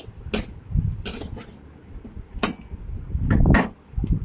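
Metal spatula scraping and clinking against a metal kadai while stirring spices into frying onions: a string of short, separate scrapes, busiest near the end.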